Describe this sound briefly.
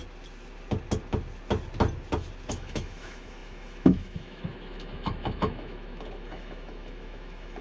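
Mallet tapping repeatedly on the cylinder of a 1988 Yamaha Moto 4 YFM225 ATV engine during top-end disassembly, in quick runs of sharp knocks.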